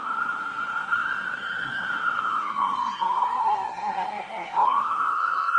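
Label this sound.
siren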